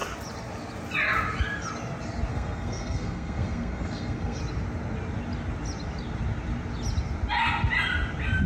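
Small birds chirping over and over in the background, with two louder animal calls: one about a second in and one near the end.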